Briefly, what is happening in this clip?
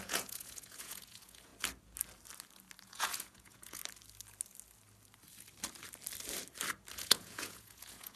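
Hands squeezing and kneading a big lump of slime mixed with foam beads, giving dense, irregular sticky crackles and pops.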